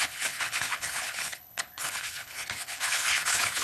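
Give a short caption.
Loose painted paper scraps rustling and sliding as a hand shuffles through the pile.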